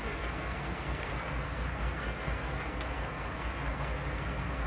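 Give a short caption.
Sportfishing boat's engine running steadily under way, a low even drone with water noise over it.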